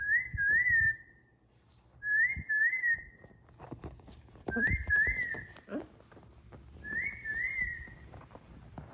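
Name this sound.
parrot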